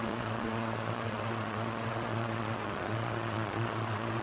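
Automatic tunnel car wash machinery running: a steady electric hum under a loud, even hiss.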